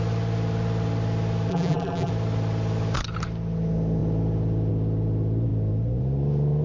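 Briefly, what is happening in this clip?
Toyota FJ Cruiser's 4.0-litre V6 engine pulling the truck through deep mud, its note rising, holding and falling again several times as the throttle is worked.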